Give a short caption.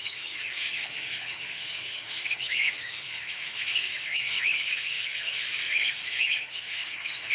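A flock of budgerigars chattering and squawking without a break.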